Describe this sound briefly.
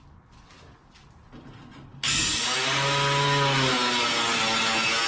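Angle grinder with a thin cut-off wheel cutting steel bracket plate.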